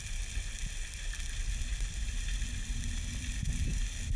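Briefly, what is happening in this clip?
Underwater ambience heard through a camera housing: a steady crackling hiss with scattered clicks over a low rumble of moving water.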